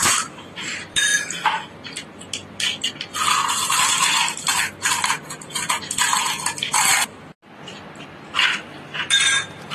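Crisp hollow panipuri (gupchup) shells being cracked open with fingers and crunched while eating, in bursts of crackling and crunching with short clicks. A couple of light clinks, as of a spoon on a glass bowl, come in between.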